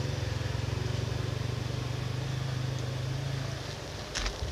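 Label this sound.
engine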